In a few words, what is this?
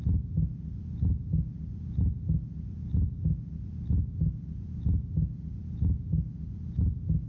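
heartbeat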